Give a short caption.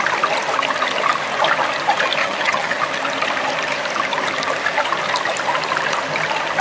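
Forest stream flowing: a steady babble of running water with many small splashes and trickles.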